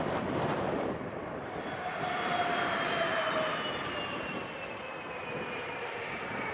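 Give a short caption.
Twin jet engines of a Boeing 757 airliner running on the runway, a loud steady rush with gusting wind on the microphone.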